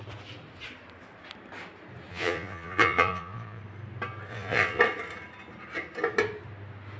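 A metal spatula clanking and scraping against a metal kadai while stirring vegetables: a run of sharp clinks between about two and six seconds in, over a low steady hum.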